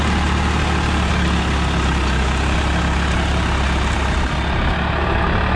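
Swaraj 744 FE tractor's three-cylinder diesel engine running steadily under load in third gear, pulling a seven-tine cultivator through the soil.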